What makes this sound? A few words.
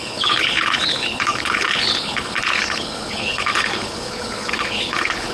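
stones in pot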